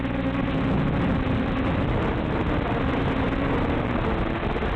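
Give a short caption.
Radio-controlled model airplane's motor and propeller running continuously, the pitch of its drone rising and falling as the throttle changes, over a steady rushing noise.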